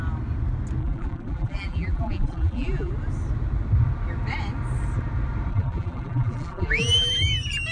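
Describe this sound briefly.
Steady road and engine noise inside a moving car's cabin.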